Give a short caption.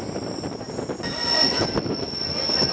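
Rhaetian Railway electric train running along the track.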